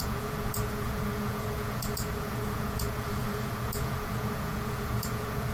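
Computer mouse clicking about seven times at irregular intervals, with two quick clicks close together about two seconds in, over a faint steady low hum.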